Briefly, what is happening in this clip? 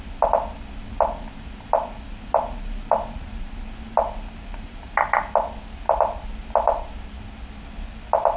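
Lichess online chess move sounds.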